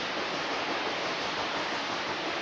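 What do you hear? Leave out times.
Steady rushing noise of a moving train, heard from an open car window: wind over the microphone mixed with the running noise of the cars, with no chuffs or whistle standing out.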